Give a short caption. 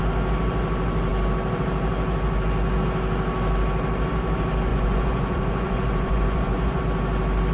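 Mahindra diesel tractor engine running steadily at a constant pitch.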